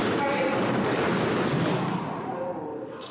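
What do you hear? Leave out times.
A dog agility run.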